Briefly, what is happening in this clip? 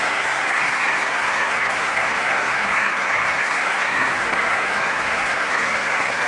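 Audience applauding steadily in a resonant church, welcoming a choir onto the stage.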